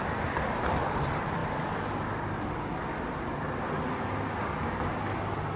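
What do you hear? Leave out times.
Distant aerial fireworks heard from far off: a steady background rumble of traffic and open air.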